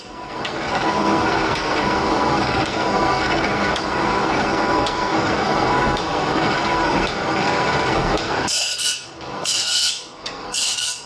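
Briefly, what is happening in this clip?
Automatic saw-sharpening machine grinding the teeth of a frame-saw blade.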